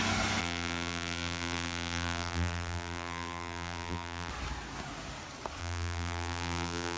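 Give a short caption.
Side-loader recycling truck's diesel engine running under load as the truck works along the street.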